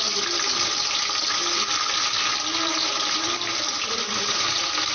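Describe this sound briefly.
Diced hard-boiled eggs frying in hot oil in a kadhai.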